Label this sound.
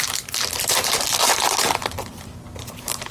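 card pack wrapper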